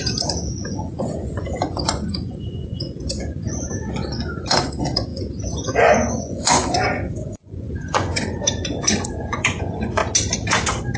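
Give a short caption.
Irregular metallic clicks and clinks of hand tools on the bolts and fittings of a VW Beetle's rear engine.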